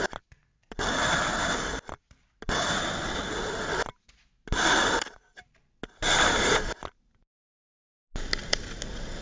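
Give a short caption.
A knife blade slicing down through packed sand in a bowl.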